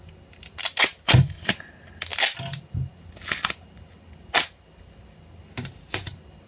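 Duct tape being pulled off the roll and torn, a series of short, sharp rips spread irregularly over several seconds.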